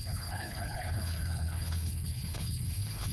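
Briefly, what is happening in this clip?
Countryside ambience.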